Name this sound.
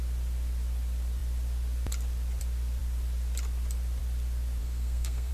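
computer mouse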